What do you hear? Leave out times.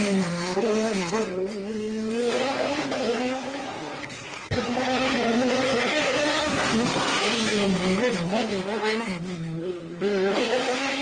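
Race car engines revving high and dropping again and again as the cars brake and accelerate through a slalom of cones.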